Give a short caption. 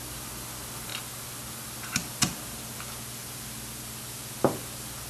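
Hand screwdriver and small screws clicking lightly against a drone battery's power adapter while the screws are driven in.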